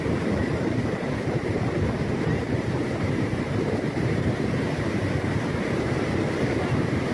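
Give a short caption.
Flash-flood torrent of a swollen mountain river, rushing loud and steady beneath the bridge.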